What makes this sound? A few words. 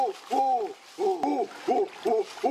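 hooting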